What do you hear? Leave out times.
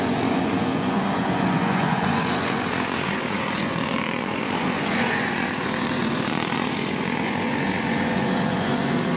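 Jr Champ caged dirt karts racing on a dirt oval, their small engines running continuously at racing speed as the pack laps the track.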